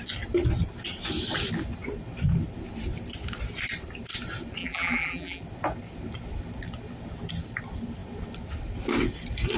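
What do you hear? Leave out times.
Close-up chewing and mouth sounds of a person eating fried, breaded fish with his fingers, with irregular wet clicks and smacks.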